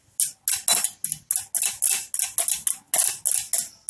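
Wire whisk beating thick fresh yogurt smooth in a glass bowl, in quick rhythmic strokes of about three a second that scrape and click against the glass.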